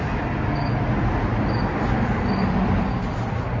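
Steady outdoor background noise with a low rumble, and a faint high chirp repeating about once a second.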